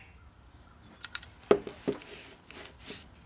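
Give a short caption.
A few light knocks and clicks from a metal baking tray being handled.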